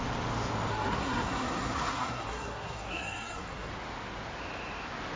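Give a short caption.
A Toyota Highlander SUV driving past.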